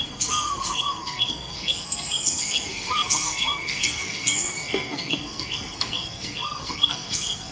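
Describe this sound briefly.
Birds calling outdoors.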